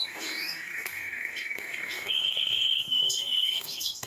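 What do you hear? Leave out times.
Canaries singing.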